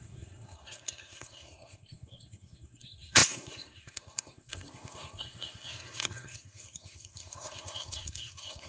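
Handling sounds from an angler working a handline: one sharp knock about three and a half seconds in, the loudest sound, with lighter scattered clicks and rustling around it.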